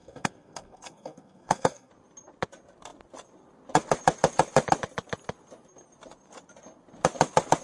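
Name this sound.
machine gun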